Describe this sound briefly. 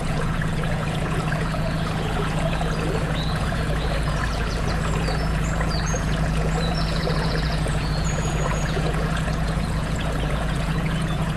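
Small songbirds singing.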